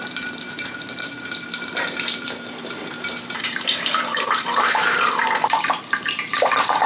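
Red wine pouring in a steady stream from the tap of a bag-in-box, getting a little louder toward the end.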